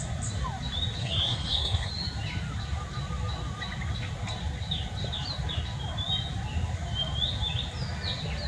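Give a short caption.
Small birds chirping repeatedly in short, quick, high notes over a steady low outdoor background rumble.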